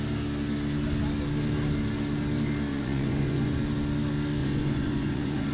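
Engine of a canopied passenger river boat running steadily while underway, a constant low drone.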